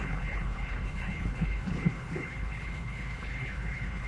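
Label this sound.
crossing bell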